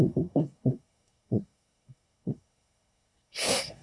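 A few faint short low sounds in the first second, then two single ones, and a sharp audible intake of breath near the end.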